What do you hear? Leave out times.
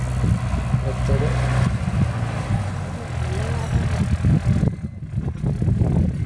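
Mahindra 475 DI tractor's diesel engine running steadily as the tractor pulls a loaded trailer, with the sound changing abruptly at edits.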